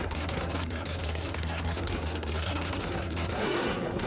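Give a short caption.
Supercharged 541-cubic-inch Hemi V8 running on an engine stand, loud and steady.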